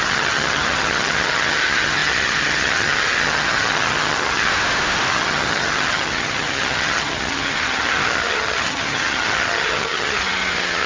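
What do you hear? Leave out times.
Honda CBR600RR's inline-four engine running at speed on a race track, under heavy wind rush on the bike-mounted microphone.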